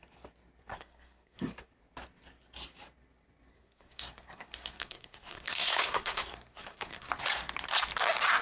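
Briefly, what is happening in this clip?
Fresh collard green leaves being ripped off their stems by hand.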